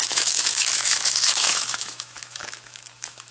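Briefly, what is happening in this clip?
Clear plastic shrink wrap crinkling and crackling as it is peeled and pulled off a Blu-ray case.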